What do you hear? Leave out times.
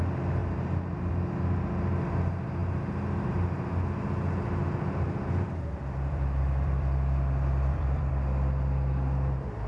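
Engine of a small harbour ferry heard from on board, a loud steady drone.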